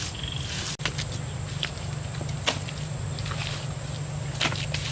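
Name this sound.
mud plastering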